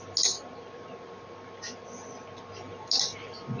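Computer mouse clicking: a sharp click about half a second in and another about three seconds in, with quiet between.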